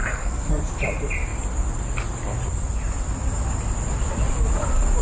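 Steady high-pitched drone of forest insects. A few short chirps sound about half a second in, and a low rumble grows louder near the end.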